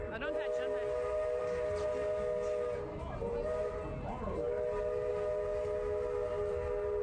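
Steam locomotive's whistle blowing long blasts, a steady chord of several notes sounding together, with a short break in the middle.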